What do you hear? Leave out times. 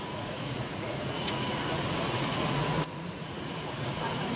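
HC-5XA snap fastening machine setting snaps into a polypropylene sheet.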